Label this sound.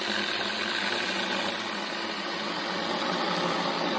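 chainsaw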